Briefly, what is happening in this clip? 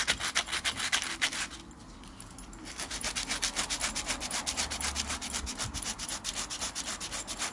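180-grit sandpaper rubbed by hand over a metal watch bracelet and clasp: quick back-and-forth scraping strokes. It starts quietly with a few handling clicks.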